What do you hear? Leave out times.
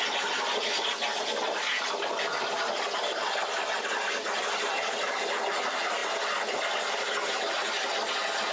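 Plasma torch on a Langmuir Systems Crossfire CNC table cutting 16-gauge steel: a loud, steady rushing hiss of the arc and cutting air.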